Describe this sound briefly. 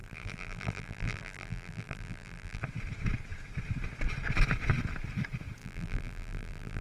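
Mountain bike ridden over a dirt singletrack: a steady rumble of tyres and rattling frame over the rough ground.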